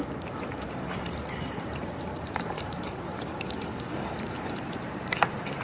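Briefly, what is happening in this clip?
Several cats eating from a plastic tub of food: chewing, with scattered sharp clicks and crunches.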